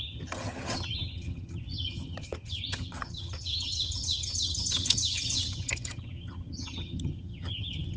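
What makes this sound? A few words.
songbird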